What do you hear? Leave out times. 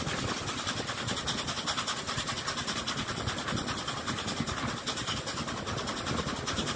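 Passenger coach of a steam-hauled train running along the line, heard from an open carriage window: a steady rush of wind and rolling wheel noise.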